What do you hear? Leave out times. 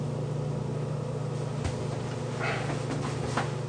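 A steady low mechanical hum, with a few faint rustles and a click as laundry is pulled out of a front-loading dryer into a plastic basket.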